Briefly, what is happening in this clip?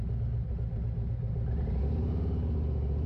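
A vehicle engine idling steadily.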